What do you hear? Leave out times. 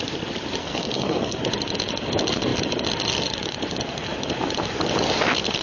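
Rattling and tyre noise of a bicycle riding over a concrete sidewalk, picked up by a handlebar-mounted camera, with many irregular knocks from bumps and wind on the microphone.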